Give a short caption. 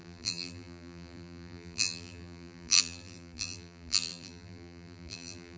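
Metal spoon clinking against a plate as diced mango is scraped off and dropped onto ice cream mixture: about eight light, sharp clinks at irregular intervals, over a steady low hum.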